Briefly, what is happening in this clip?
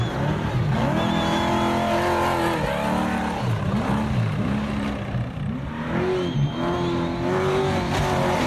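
Off-road race trucks speeding past one after another on a dirt desert course, their engines revving up and falling away in repeated waves as each goes by.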